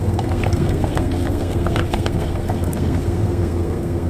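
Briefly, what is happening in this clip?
Wire whisk stirring chocolate cake batter in a glass bowl: faint, irregular small clicks of the tines against the glass. A steady low hum runs underneath.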